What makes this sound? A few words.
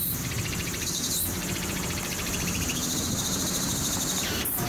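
insect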